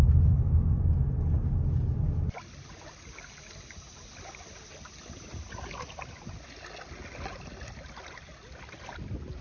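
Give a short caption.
Mazda CX-5 SUV's engine idling steadily.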